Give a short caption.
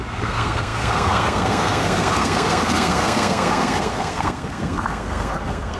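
Diesel regional train passing close by on the single track.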